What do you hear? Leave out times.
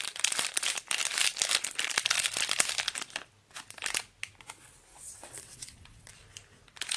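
Crinkly plastic wrapper of a Sonomanma gum packet being handled and cut open with scissors: four bursts of crackling with quiet gaps between.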